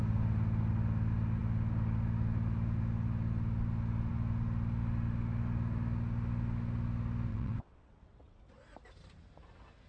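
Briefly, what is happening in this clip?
Steady low engine drone and road noise from vehicles on a highway, a car following a farm tractor.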